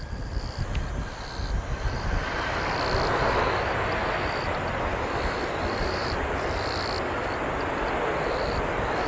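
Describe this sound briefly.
Airbus A319 jet engines roaring on the landing rollout.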